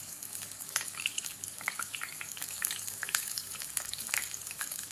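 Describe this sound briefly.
Hot oil sizzling and crackling in a frying pan as breaded mashed-potato patties shallow-fry.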